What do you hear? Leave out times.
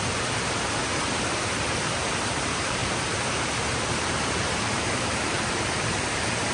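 Waterfall running full after the rainy season.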